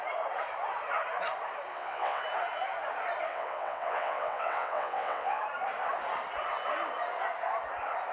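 A pack of hunting dogs barking and yelping together, a continuous overlapping din with no single bark standing out, over a thin steady ringing of forest insects.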